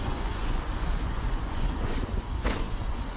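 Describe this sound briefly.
Riding a mountain bike over paving: a steady low wind rumble on the action-camera microphone and tyre noise, with a few sharp knocks and rattles from the bike over bumps.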